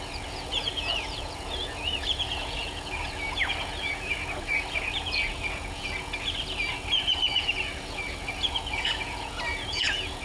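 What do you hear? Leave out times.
Helmeted guineafowl calling in a chorus of harsh, rapidly repeated cackles, with other birds chirping.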